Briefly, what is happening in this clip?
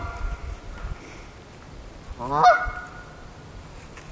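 Canada geese honking.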